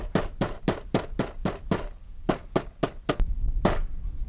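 Metal meat-tenderizer mallet pounding a raw octopus on a fillet table in quick, even blows, about four to five a second, stopping about three and a half seconds in. The octopus is being beaten to tenderize the meat.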